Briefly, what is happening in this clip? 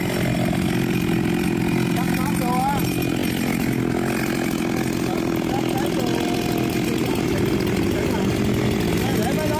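Two-stroke chainsaw engine running steadily.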